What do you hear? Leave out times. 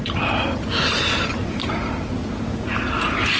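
Eating pasta.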